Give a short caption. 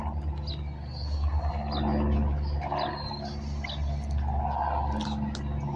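Distant airplane passing overhead, a steady low engine drone, with birds chirping briefly at intervals.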